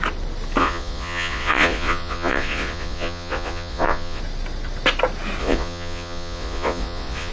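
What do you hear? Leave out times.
Stiff clear plastic Blu-ray packaging being handled.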